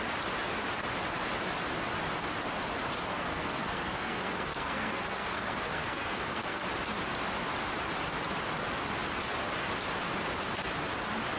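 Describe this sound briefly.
Steady rain.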